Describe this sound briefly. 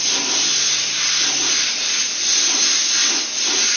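Airbrush hissing as it sprays paint, in long bursts broken by short pauses several times. A low steady hum runs underneath for part of it.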